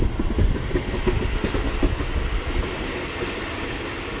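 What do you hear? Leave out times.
Seibu 40000-series electric train departing the station and passing close by.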